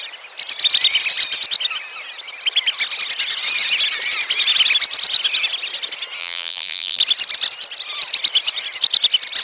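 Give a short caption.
A flock of wandering whistling ducks calling together.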